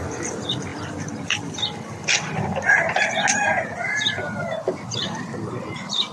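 A rooster crowing once, a drawn-out call starting a little under three seconds in, over a steady outdoor background murmur, with a few short sharp clicks around it.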